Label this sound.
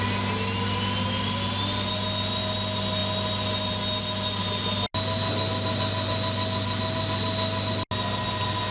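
jig grinder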